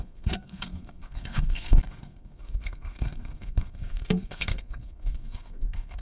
reel to reel tape machine tape and spool handling threading3
machine, spool